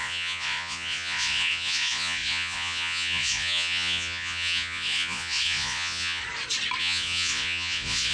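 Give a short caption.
Budgerigars chattering and chirping continuously, many birds calling at once.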